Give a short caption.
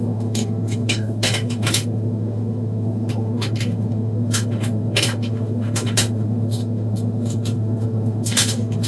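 Hard clicks and clinks of flat-pack furniture parts being handled and fitted together, scattered irregularly.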